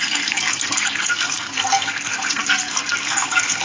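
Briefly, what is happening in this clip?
Kelkay Glazed Falls water feature running: water welling out of the top of its silver metal globe and trickling down over the surface in a steady splashing trickle.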